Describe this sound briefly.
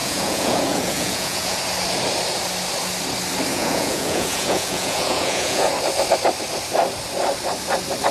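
Pressure washer jet spraying against a car's paintwork.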